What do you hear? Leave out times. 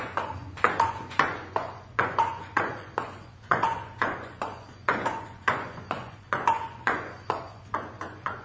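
Table tennis balls clicking off the bats and table in a quick, even run during multiball forehand practice, with two short pauses.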